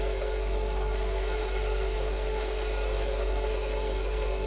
Appliances - Fridge - Portable
Portable fridge hum, turn off, hiss.
appliance, kitchen, cooler, hiss, fridge, refrigerator, hum